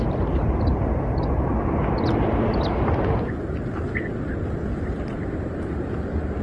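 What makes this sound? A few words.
water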